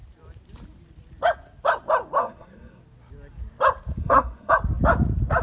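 A herding dog barking in two quick bouts: four sharp barks, then after a pause of about a second and a half, five more.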